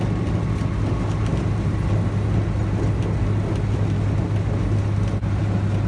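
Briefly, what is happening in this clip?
Willys CJ-3B Jeep's four-cylinder F-head engine and road noise heard from inside its homemade metal hard top while driving: a steady drone with a strong low hum, and scattered light rattles.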